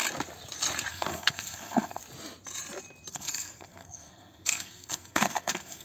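A hand hoe's metal blade chopping and scraping into dry, stony soil, dragging earth in to backfill around a buried plastic bucket. It makes a run of irregular knocks and scrapes, thinning out in the middle and picking up again about four and a half seconds in.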